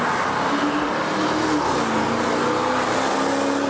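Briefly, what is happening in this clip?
Several performance cars driving past and pulling away one after another, engines revving with pitch rising and holding, in short clips joined by abrupt cuts.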